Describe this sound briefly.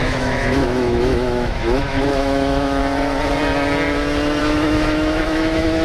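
Yamaha RX-King two-stroke single-cylinder motorcycle engine running while riding.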